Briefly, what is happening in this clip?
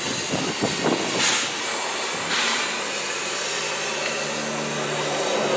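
Steam locomotive dressed as Thomas the Tank Engine hissing steam.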